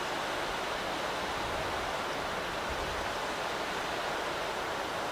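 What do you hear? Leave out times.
Steady rush of river water pouring over a low weir.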